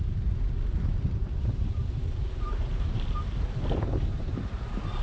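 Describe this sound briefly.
Steady low wind rumble on the camera microphone of a moving bicycle, mixed with tyre and road noise, with scattered clicks and knocks as the bike rattles over the pavement.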